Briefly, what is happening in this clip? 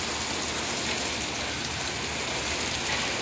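Rain falling steadily in a thunderstorm, an even hiss.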